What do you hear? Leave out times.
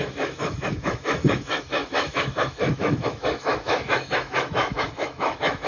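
Small steam locomotive working a passenger train, its exhaust chuffing in quick, even beats.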